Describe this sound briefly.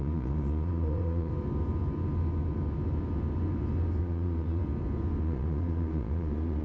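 Steady in-cabin drone of an Airbus A320 in flight, from a seat over the wing: engine and airflow noise with a faint steady hum.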